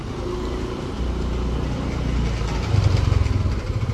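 A motor vehicle engine running close by on a street, getting louder about three seconds in.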